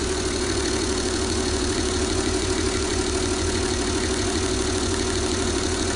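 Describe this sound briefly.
Nissan TD42 4.2-litre straight-six diesel in a Civilian bus idling steadily.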